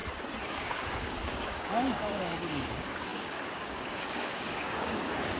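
Steady wash of shallow sea water and small waves over a sandy beach, with one short voice call about one and a half seconds in.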